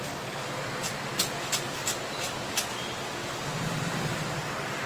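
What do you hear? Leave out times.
Light, scattered metallic clicks and taps from the stainless steel tubes of a pipe-frame salon chair being handled and fitted together, over a steady background hiss.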